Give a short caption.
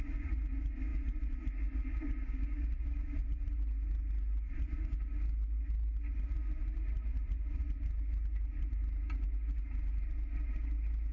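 Wind buffeting the microphone of a camera mounted on a sailing catamaran under way: a steady low rumble with water rushing along the hulls and a steady hum above it.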